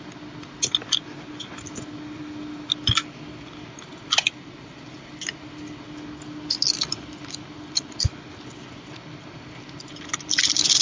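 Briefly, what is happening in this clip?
Small parts of a Sigelei 213 vape box mod being handled and fitted back together: scattered sharp clicks and taps.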